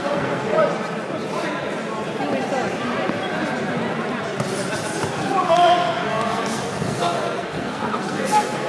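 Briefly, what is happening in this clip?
Shouting from spectators and corners over a kickboxing bout in a sports hall, with scattered thuds of gloved punches, kicks and feet on the floor mats.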